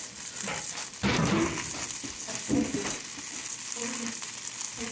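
Rice frying with a steady sizzle in a nonstick skillet, stirred and pressed with a silicone spatula, with one loud thump about a second in.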